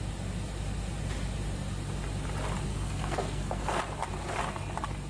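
Solid ice tubes clinking and shifting against glass bottles and a glass bowl as hands move the bottles in the ice, in a burst of sharp clatters from about two and a half to five seconds in. Under it, a steady low machine hum.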